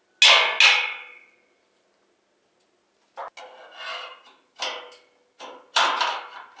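Sharp metal knocks in a workshop: two loud ringing strikes about half a second apart, then, after a pause, a run of lighter knocks and scrapes, like steel parts being struck or handled.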